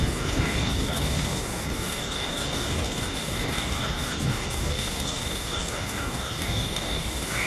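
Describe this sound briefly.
Frogs croaking in short pulsed calls over the steady hiss of falling rain.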